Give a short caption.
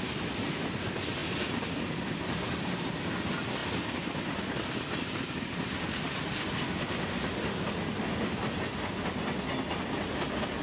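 Freight cars of a long mixed freight train rolling past: a steady rumble of steel wheels on rail with the clickety-clack of the wheels.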